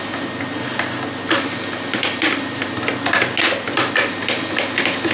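Light, irregular clicks and taps of hard plastic parts being handled and fitted together on an Eheim Skim Marine 800 protein skimmer, starting about one and a half seconds in and coming more often in the second half.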